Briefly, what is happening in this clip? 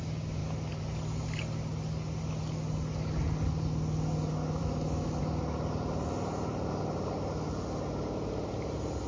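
Water lapping against shoreline boulders, with a few small splashes, under the steady drone of a motorboat engine running out on the lake.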